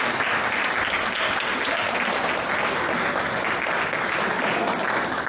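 Audience applauding: a dense, steady patter of many hands clapping, which begins to tail off right at the end.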